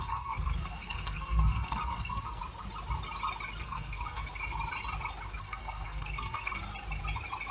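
Inside a vehicle cabin in slow traffic: a low engine rumble that swells and dips, with a steady buzzing rattle over it.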